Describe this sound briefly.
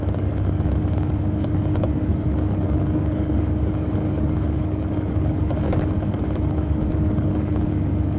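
Detroit Diesel Series 60 diesel engine of a 2002 MCI D4000 coach running under way, heard from the rear of the cabin.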